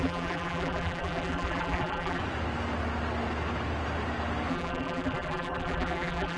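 Steady mechanical running noise with a low hum, cutting off abruptly near the end.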